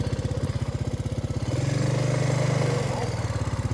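2005 Honda FourTrax ATV's single-cylinder four-stroke engine running at a low, even chug. It grows a little louder a bit under two seconds in.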